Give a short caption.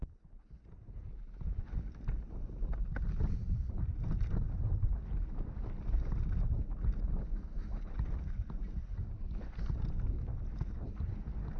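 Mountain bike descending a rough dirt and rock trail at speed: wind buffeting the camera microphone over tyre noise, with frequent knocks and rattles from the bike.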